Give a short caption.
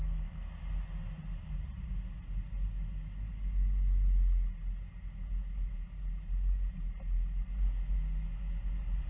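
Car driving slowly, a steady low engine and road rumble heard from inside the cabin.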